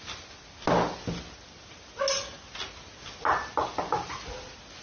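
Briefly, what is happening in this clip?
Metal fork and knife clinking against a ceramic plate.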